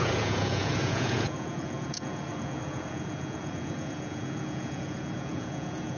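A motorcycle engine running close by, loud and steady, cut off suddenly after about a second and a half; then a quieter steady engine hum with faint high tones and a single click soon after.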